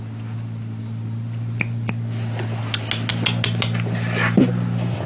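Scratching and clicking against a cardboard box while a cat is petted in it: scattered sharp clicks that bunch into a quick run in the middle, then a brushing rustle and a thump near the end.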